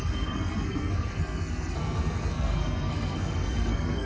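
Steady, loud running noise inside a moving locomotive cab: the locomotive's running and its wheels on the rails, deep and even.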